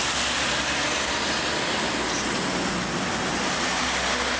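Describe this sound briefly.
Busy street traffic with buses passing close by, their engines running over steady road noise.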